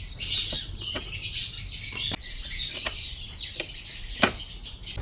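A handful of sharp metallic clicks and taps, the loudest about four seconds in, as the split pin and pin are worked out of a motorcycle's passenger foot-peg mount, with birds chirping steadily behind.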